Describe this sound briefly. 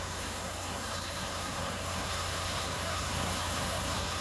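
A 6500 W diesel generator's single-cylinder air-cooled diesel engine runs steadily, just after starting, with a loud, even low drone.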